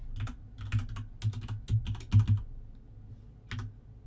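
Typing on a computer keyboard: a quick run of key clicks for about two and a half seconds, then a pause and one last keystroke near the end.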